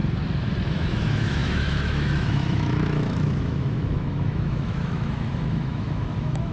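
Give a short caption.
Motor scooter traffic passing on a busy street: a steady mix of small engines running and tyre noise.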